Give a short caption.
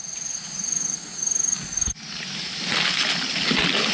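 Forest ambience.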